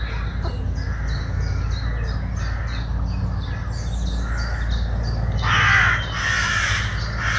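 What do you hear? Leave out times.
Crows cawing repeatedly.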